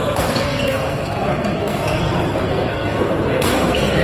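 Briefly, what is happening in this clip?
Badminton rackets striking shuttlecocks.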